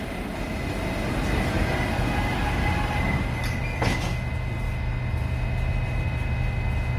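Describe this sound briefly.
Moscow 2020 (81-775/776/777) metro train in a station.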